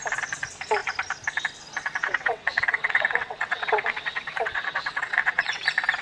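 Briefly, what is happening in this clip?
Frog chorus at a lagoon: many frogs calling in rapid clicking trains that come in bursts, with short falling notes now and then underneath.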